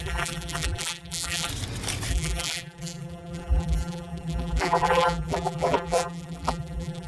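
Handling noises as aquarium feeder blocks are set into the tank: a run of short clicks and scrapes, then a cluster of sharper knocks and rattles about four and a half to six seconds in.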